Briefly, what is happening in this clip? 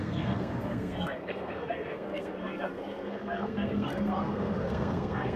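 Offshore superboat race engines droning across the water at speed, mixed with a low-flying helicopter; the drone's pitch slowly rises and falls as the craft pass.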